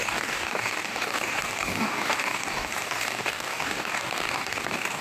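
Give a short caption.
Steady rain pattering on tent fabric, a dense, even patter of many small drop hits.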